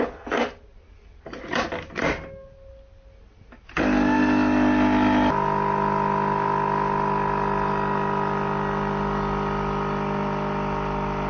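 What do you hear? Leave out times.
A few clicks and knocks at a capsule coffee machine.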